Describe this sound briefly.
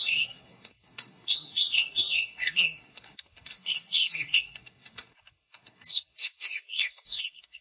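Lesser green leafbirds (cucak ijo mini) calling back and forth in a fast, dense stream of sharp chirps and short whistled notes, two birds answering each other as if fighting: an agitated territorial exchange used as a trapping lure.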